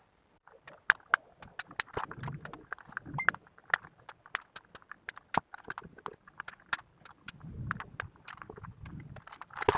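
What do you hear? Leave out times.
Side cutters snipping the excess component leads off the solder side of a freshly soldered amplifier circuit board.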